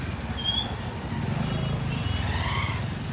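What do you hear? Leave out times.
Busy street traffic, with motorcycle and car engines running close by and a steady low rumble.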